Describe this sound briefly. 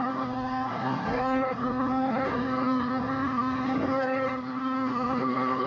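Snowmobile engine running at high revs while riding through deep powder.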